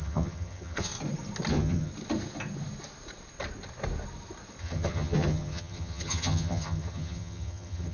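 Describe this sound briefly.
Several dull thuds as oil palm fruit bunches are heaved by hand onto a truck bed, scattered and irregular.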